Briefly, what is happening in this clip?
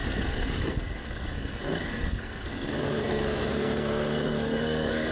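Engines of a twin-engine motorized bicycle running while it is ridden, with wind noise.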